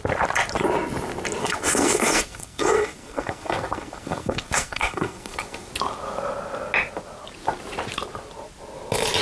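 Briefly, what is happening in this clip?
Close-miked slurping and chewing of carbonara buldak spicy stir-fried instant noodles.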